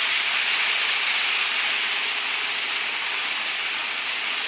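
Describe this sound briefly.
HO scale model train rolling along the track.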